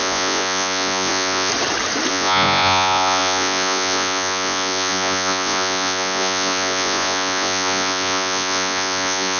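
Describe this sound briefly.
Small rocky stream rushing and splashing steadily over stones.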